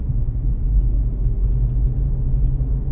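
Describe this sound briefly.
Toyota Rush SUV driving at speed, its engine and tyre noise heard from inside the cabin as a steady low rumble.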